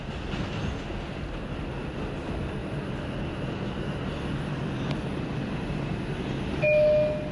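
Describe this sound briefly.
Inside an R142 subway car running through the tunnel: a steady low rumble of the train in motion.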